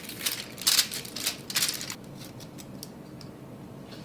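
Aluminium foil crinkling in a quick run of crackles as it is pressed and crimped around a dish, dying away about two seconds in.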